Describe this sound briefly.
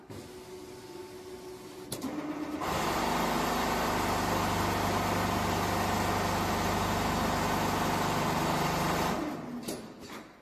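Richpeace four-head CNC pattern sewing machine stitching fiber-filled jacket panels.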